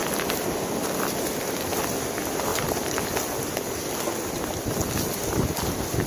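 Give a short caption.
Steady wind noise buffeting the microphone outdoors, with a few faint ticks and rustles.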